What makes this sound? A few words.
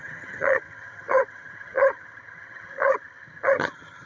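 dog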